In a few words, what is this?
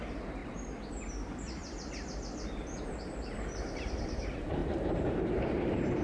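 diesel locomotive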